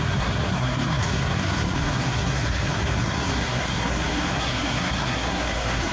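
Steady low mechanical hum, like an idling motor, under an even hiss, with one short sharp tick about a second in.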